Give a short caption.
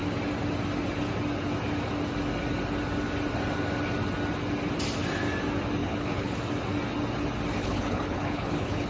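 Steady machinery noise of a hot-forging line beside its heating furnace, with a constant low hum underneath.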